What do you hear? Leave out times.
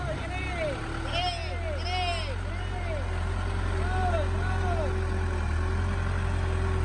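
A medium-size bus's diesel engine working hard as it pulls the bus off the soft roadside edge and back onto the road.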